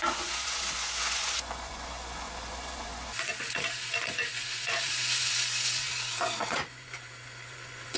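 Sliced onions in soy sauce and gochujang sizzling in a non-stick frying pan over low heat, stirred with a wooden spatula that scrapes and taps against the pan. Near the end a glass lid covers the pan and the sizzle goes quieter.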